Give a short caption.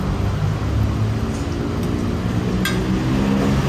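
Metal utensils clinking and tapping a number of times against pans or a griddle at a roti street stall, over steady street traffic.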